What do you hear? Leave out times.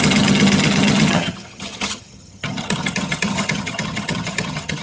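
Juki industrial sewing machine stitching webbing onto sailcloth in three runs of rapid, even stitches over a steady motor hum, with brief stops between.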